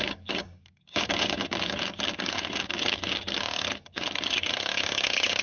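Battery-powered impact wrench hammering a bolt extractor socket on a sleeved wheel lock nut, breaking it loose. Two short bursts at the start, then two long runs of rapid hammering with a brief pause between them.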